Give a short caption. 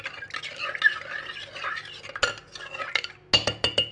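A spoon stirring rapidly in a metal pot of milk, scraping and clinking against the pot's side as yogurt is mixed in. A long bout of stirring, a pause with a few single clinks.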